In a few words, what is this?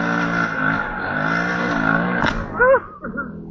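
ATV engine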